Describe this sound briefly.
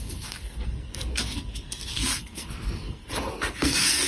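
Hands pressing down and smoothing stiff paper to set freshly glued edges, the paper rustling and sliding, with a few light taps on the cutting mat.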